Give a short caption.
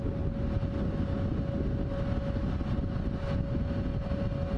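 Friendship water taxi's engine running steadily under way, heard from aboard as a loud low drone with a steady pitched hum over it.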